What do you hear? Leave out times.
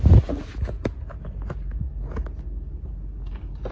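Handling noise from the phone recording it as it is moved.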